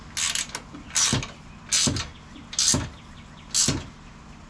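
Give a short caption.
GearWrench ratcheting wrenches tightening a 1/2 inch nut and bolt.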